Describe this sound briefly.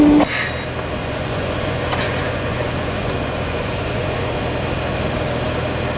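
A Transilien double-deck electric train at a station platform, heard in several short cuts.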